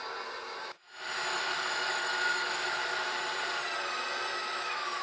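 KitchenAid Professional HD stand mixer running with its whisk attachment, whipping heavy cream into a thick horseradish sauce. The motor whine breaks off for a moment about half a second in and comes back louder, then slides slightly lower in pitch near the end.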